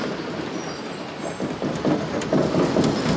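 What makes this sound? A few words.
rumble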